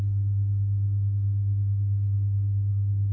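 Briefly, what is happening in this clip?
Steady deep electrical hum from the running induction-heater rig, one unchanging low tone.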